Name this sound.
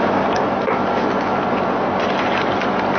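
pouring water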